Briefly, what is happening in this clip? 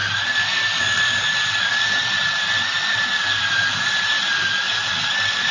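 Goat Story Arco 2-in-1 grinder's electric motor grinding a 20 g dose of coffee beans fine for espresso: a steady, fairly loud whine that drops in pitch as the beans go in and load the burrs.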